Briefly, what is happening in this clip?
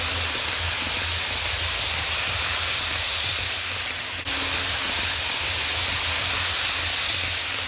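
Kato N-scale ACS-64 locomotive and Amfleet cars running at full speed on Kato Unitrack. The wheels make a steady high hiss that swells louder several times as the train passes close by, over a faint steady whine.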